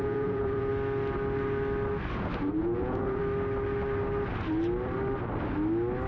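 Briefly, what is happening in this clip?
Yamaha three-cylinder two-stroke snowmobile engine under way, holding a steady pitch.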